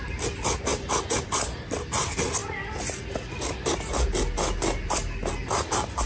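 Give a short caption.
A 100/180-grit nail file rubbed over natural fingernails in short, quick strokes, buffing off the shine.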